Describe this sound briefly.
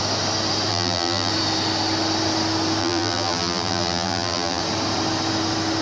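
Powerwash SC2A walk-behind electric floor scrubber running while scrubbing: its brush and suction motors give a steady whir with a low hum.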